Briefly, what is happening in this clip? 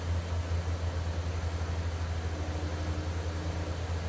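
Cirrus SR22's six-cylinder piston engine and propeller heard from inside the cabin during landing.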